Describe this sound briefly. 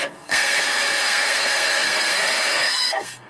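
A 3/8-inch air impact wrench hammering on a seized lower sway bar link nut through a universal joint.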